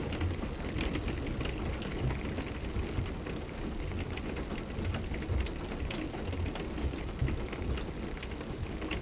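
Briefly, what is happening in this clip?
Steady rain, a dense rush with a deep low rumble, sprinkled with short sharp ticks of single drops.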